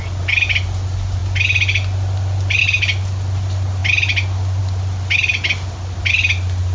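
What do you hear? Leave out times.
A bird calling repeatedly: first a quick run of chirps.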